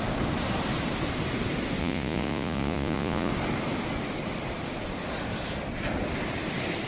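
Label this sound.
ocean waves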